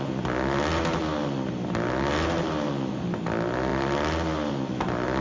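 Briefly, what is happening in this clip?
Yamaha YZF-R125's 125 cc single-cylinder four-stroke engine revving over and over through a modified Dominator aftermarket exhaust.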